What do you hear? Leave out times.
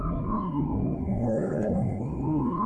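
Ambulance's own wail siren heard from inside the cab while driving.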